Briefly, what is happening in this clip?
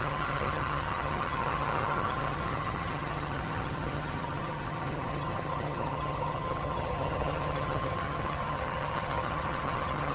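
Ford F650's Cummins ISB 5.9-litre straight-six turbo diesel engine idling steadily.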